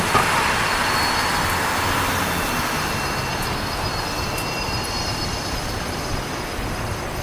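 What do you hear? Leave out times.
City street traffic heard from a moving bicycle.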